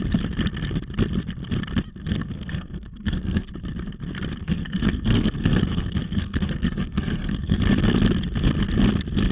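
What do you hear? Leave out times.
Steady rumble and rattle from a handlebar-mounted camera jolting over a bumpy forest dirt trail at speed, with wind buffeting the microphone and frequent short knocks from the bumps.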